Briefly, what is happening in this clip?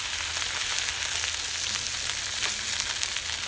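Peas, corn and onions sizzling steadily in a frying pan over a propane burner, with a utensil stirring in the pan now and then.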